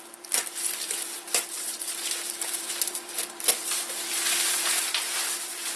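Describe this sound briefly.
Plastic bubble wrap being handled and pulled apart by hand: continuous crinkling and rustling with a few sharp crackles.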